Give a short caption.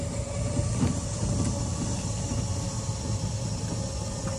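Steady low rumble of a ride in a small open vehicle along a path, with a faint steady whine above it.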